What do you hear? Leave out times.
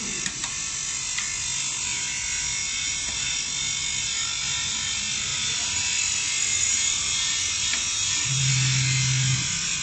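Mini enclosed fiber laser marking machine running with a steady high hiss.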